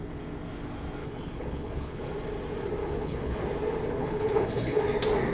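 Bangkok BTS Skytrain carriage running on the elevated track, heard from inside: a steady rumble with a whine that grows louder over the second half, and a few short sharp clicks near the end.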